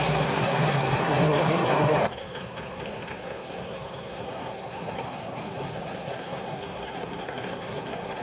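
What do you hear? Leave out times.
Steam whistle of a 5-inch gauge live-steam model locomotive: one blast that steps up in pitch.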